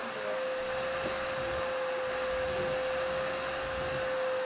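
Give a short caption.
Bauer UVF-01 water-filtration vacuum cleaner with a 2000 W motor, running steadily: an even rush of air under a constant whine.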